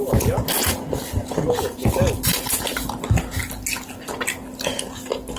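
A child eating noodles from a plastic bowl with a fork: chewing and slurping, mixed with short clicks and scrapes of the fork against the bowl, and a few brief voice sounds.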